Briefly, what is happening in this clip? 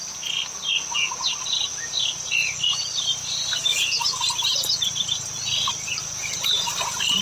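Small birds chirping and twittering over a steady high-pitched hum, with a few sharp clicks or knocks from the lift net and water.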